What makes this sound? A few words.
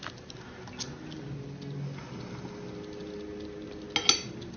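paintbrush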